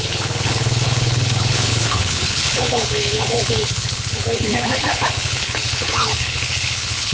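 Food frying in a pan with a steady sizzle.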